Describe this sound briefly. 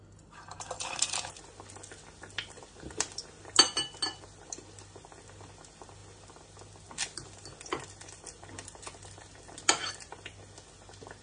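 Egg-dipped pinwheel rolls sizzling in hot oil in a frying pan, with a metal spoon and fork clicking against the pan now and then.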